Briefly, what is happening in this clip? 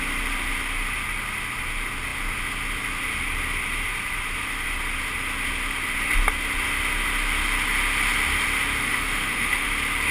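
Suzuki DR-Z400S single-cylinder four-stroke engine running steadily while riding, with wind noise on the microphone.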